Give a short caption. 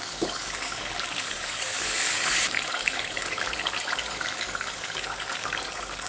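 Meat curry bubbling and sizzling in a pot on a gas hob, a steady hiss.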